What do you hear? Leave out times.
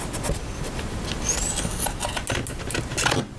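Scissors snipping through a thin plastic container, with sharp clicks and crackles, and the cut plastic rubbing and crinkling as it is bent and handled.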